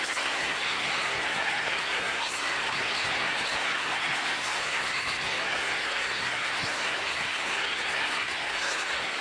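Thousands of glass marbles rolling and clicking against one another across a flat board: a dense, steady clatter of countless tiny ticks.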